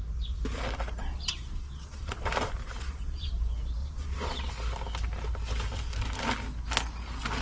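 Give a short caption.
A shovel and a sack of cement being handled.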